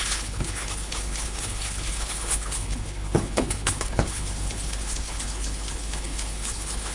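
Light taps and clicks of a thin metal BGA reballing stencil being handled at a microsoldering bench, with a few sharper clicks in a cluster about halfway through, over a steady electrical hum and hiss.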